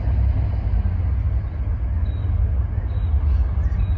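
Steady low outdoor rumble, with a few faint short bird chirps in the second half.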